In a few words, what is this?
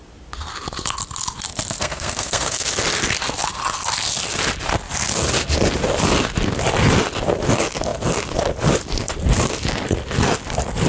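chewing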